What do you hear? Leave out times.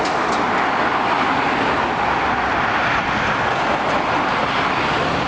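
Motorway traffic passing below: cars, a van and lorries making a steady rush of tyre and engine noise that swells and eases as vehicles come through.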